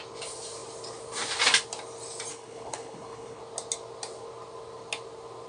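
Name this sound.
computer mouse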